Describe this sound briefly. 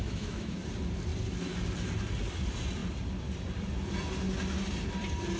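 Freight train's boxcars and flatcars rolling past close by: a steady rumble of steel wheels on the rails, with thin wheel squeals that come and go.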